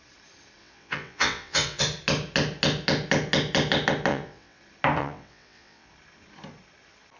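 A hammer tapping the carbon-steel iron of a wooden Japanese kanna plane to set the blade. A quick run of light, ringing taps, about fifteen of them, speeds up over some three seconds, then one last tap follows a second later.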